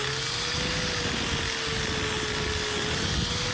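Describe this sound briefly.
Electric angle grinder with an 80-grit flap wheel running steadily while shaving the rubber sidewall lugs off a Super Swamper RC crawler tire with a light touch.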